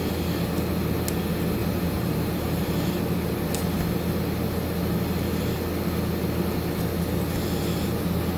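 Steady low hum with an even hiss, typical of an air-conditioning unit running, with a couple of faint ticks.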